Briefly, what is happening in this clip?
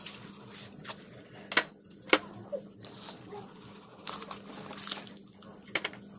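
Metal-on-metal scraping, clicks and knocks of an old chrome torch being taken apart by hand: threaded end caps unscrewed and parts set down on a tiled tray, over a low steady hum.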